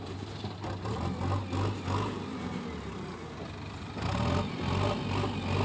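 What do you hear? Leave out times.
JCB 3DX backhoe loader's diesel engine running and working the front loader, its note shifting as the machine moves and lifts.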